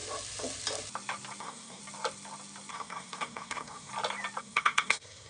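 Chopped onion and tomato sizzling in hot sesame oil as they are sautéed soft, stirred with a wooden spatula that scrapes and taps against the nonstick pot, with a quick run of louder taps near the end.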